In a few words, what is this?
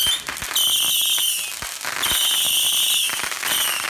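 fireworks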